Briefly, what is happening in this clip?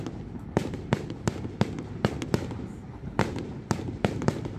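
Aerial fireworks display: a rapid, unbroken barrage of shell bursts and crackling.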